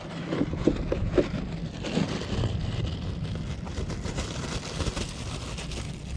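Thin plastic carrier bag rustling and crinkling as hands open and work it, with a few sharp crackles about half a second in.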